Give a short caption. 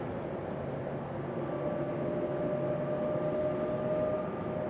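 MAN Lion's City CNG city bus heard from on board: the natural-gas engine and ZF automatic gearbox running under way, with whining tones that slowly rise and fall in pitch as the bus speeds up and slows.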